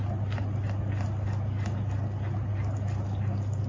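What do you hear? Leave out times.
Silicone spatula stirring thick chocolate brownie batter in a glass bowl: soft wet squelching and scraping with light taps against the glass, over a steady low hum.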